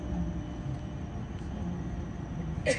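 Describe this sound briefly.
Lille VAL rubber-tyred automatic metro in a station: an electric drive whine falling in pitch as a train slows, over a steady low rumble.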